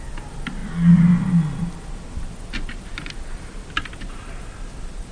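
Red deer giving a short low call about half a second in, lasting about a second. A few faint sharp ticks follow through the rest.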